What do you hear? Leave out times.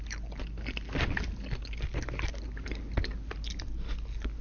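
Biting and chewing McDonald's donut sticks, close to the microphone, a run of small clicks broken by a few sharp, louder bites at irregular moments.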